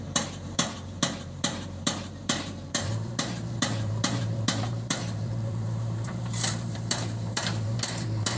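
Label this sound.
backhoe loader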